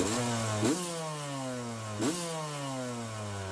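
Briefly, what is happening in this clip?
Yamaha YZ125 single-cylinder two-stroke engine on its stand, blipped by hand through an FMF spark-arrestor silencer.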